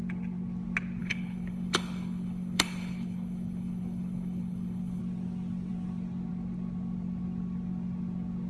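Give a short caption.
Steady low hum throughout.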